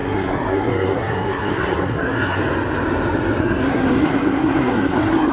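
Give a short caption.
Distant jet airliner at cruise altitude heard from the ground, taken here for the Airbus A380 in view.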